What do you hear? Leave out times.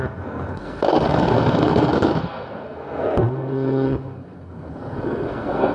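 A-10 Warthog's 30 mm GAU-8 cannon firing in bursts.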